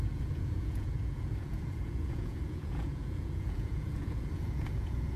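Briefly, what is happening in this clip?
Car cabin noise while driving on a rough unpaved gravel road: a steady low rumble of engine and tyres, with a few short knocks from bumps in the road.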